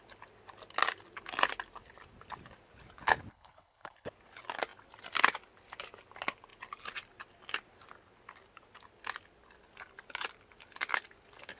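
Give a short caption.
A spaniel crunching through a raw chicken foot, its teeth cracking the small bones in irregular sharp crunches between wetter chewing.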